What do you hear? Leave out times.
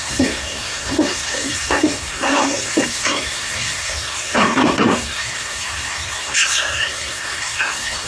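Metal spoon stirring and scraping onion and spice masala frying in a nonstick pan, with irregular clinks against the pan over a sizzle.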